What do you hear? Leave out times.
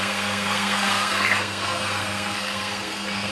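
Henry cylinder vacuum cleaner running with a steady motor hum, its hose nozzle drawn along model railway track to suck up dirt from between the rails.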